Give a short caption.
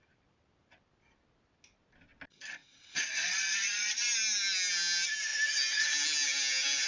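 Power drill boring out rivets in an aluminium panel in three short bursts, with clicks as the bit catches.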